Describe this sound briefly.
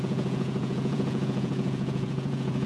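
Helicopter heard from inside the cabin during an approach: the steady drone of the rotor and engine, a strong low hum with higher tones above it, holding even throughout.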